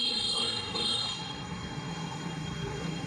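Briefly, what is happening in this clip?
Four short hooting calls in quick succession.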